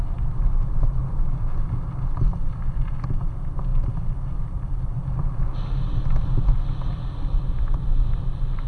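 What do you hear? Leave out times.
Bicycle rolling over a gravel track.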